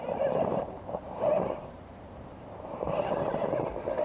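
Electric motor and geared drivetrain of a 1/10-scale Axial Wraith radio-controlled rock crawler whining under load as it is throttled up a rock, in three surges with short pauses between.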